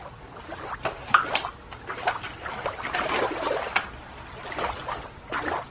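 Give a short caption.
Plastic toy lobster's claws digging and scooping through play sand: a run of irregular gritty scrapes and rustles.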